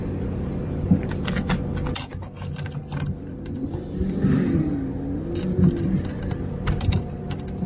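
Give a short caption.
Small metal parts and hand tools clinking and tapping against a steel plate and steel linear guide rails, in scattered clusters of sharp clicks, over a steady low hum.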